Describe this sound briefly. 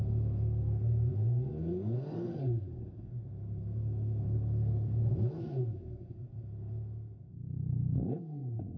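Yamaha MT-09 Tracer's 847 cc three-cylinder engine idling and revved in five quick blips, each rising and falling back to idle. Most of it is heard through the standard silencer.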